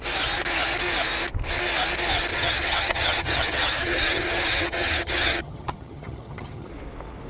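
Cordless drill running a bit through a pocket-hole jig, boring pocket holes into a board. One short run, a brief stop just under one and a half seconds in, then a longer run that stops about five and a half seconds in.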